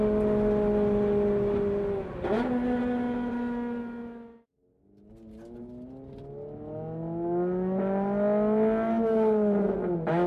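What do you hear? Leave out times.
Exhaust note of a Honda Civic Type R (FD2) 2.0-litre four-cylinder VTEC engine while driving.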